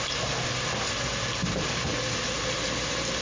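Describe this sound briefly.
Chopped onion and garlic sizzling steadily in hot vegetable oil in a pot as they sauté.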